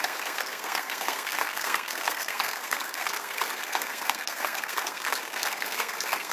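A roomful of people giving a standing ovation: steady, dense hand clapping.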